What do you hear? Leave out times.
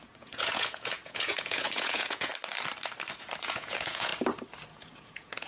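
Crinkly blind-bag packet crackling and rustling as fingers tear it open and dig the toy out.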